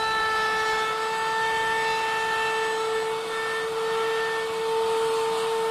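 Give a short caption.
Table-mounted router running with a steady high whine as its round-over bit cuts the top edge of a round spalted maple tabletop fed around it. The pitch wavers slightly as the bit takes the wood.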